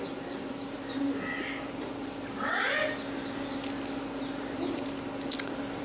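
Steady hum and hiss, with a brief harsh call about two and a half seconds in and a few quick clicks near the end.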